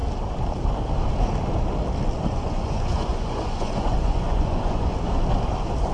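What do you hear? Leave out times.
Wind buffeting the microphone, with water rushing along the hull of a Bic Bamba raceboard under sail.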